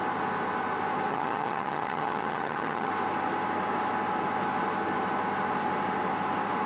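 Metal lathe running steadily, with a constant tone over an even machine noise, as a two-wheel knurling tool is pressed into a spinning brass bar and fed slowly along it.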